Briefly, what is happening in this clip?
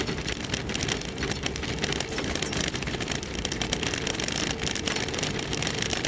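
Land Rover Series III driving slowly along a rough gravel track: a steady engine note under a constant crackle and rattle from the tyres on loose stones and the vehicle body.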